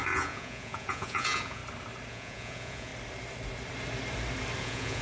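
Stainless steel pot lid clanking against metal as it is set down on the stove: a couple of sharp clinks just after the start and a few more about a second in. A steady low hum runs underneath.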